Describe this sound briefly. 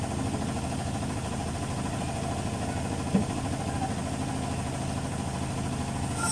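Cooking in a pot over a steady low hum.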